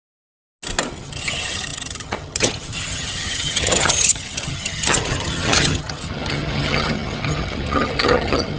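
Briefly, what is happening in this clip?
Mountain bike rolling on pavement: irregular mechanical clicking and ticking from the drivetrain and hub, with creaks from the bike, which is creaky at the moment.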